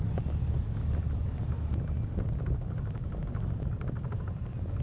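CFMOTO CForce ATV engine running steadily while riding a rough dirt trail, with a deep drone and many small clicks and rattles from the machine over stony ground.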